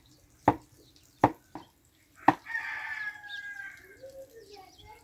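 A knife chopping on a wooden board: four sharp strokes in the first two and a half seconds. Then a rooster crows once, a long call falling slightly in pitch, followed by fainter wavering calls.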